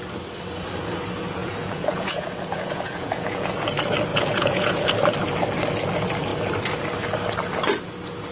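Steady low hum of running machinery, with a few faint knocks and quiet background talk over it.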